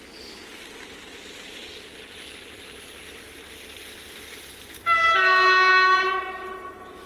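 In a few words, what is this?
train horn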